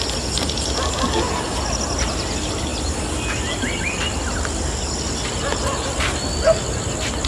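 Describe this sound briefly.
Outdoor wildlife ambience: many birds chirping and calling over a steady high insect drone.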